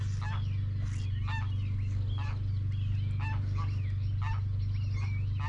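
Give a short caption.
Geese honking on the water.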